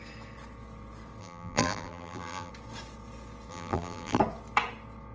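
Spatula scraping under a pancake and knocking against a stainless steel frying pan while flipping it: one sharp knock about two seconds in, then three quicker knocks near the end.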